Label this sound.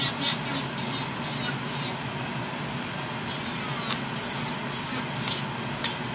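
nail drill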